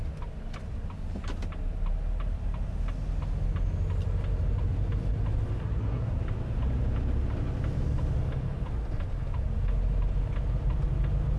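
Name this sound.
truck engine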